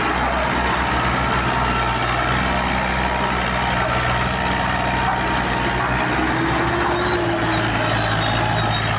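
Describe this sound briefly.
Diesel tractor engines running hard under heavy load, a steady low drone, as the Al-Ghazi tractor strains to haul a loaded sugarcane trolley.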